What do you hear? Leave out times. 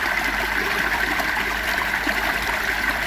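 Small waterfall pouring into a rocky stream: a steady rush of water.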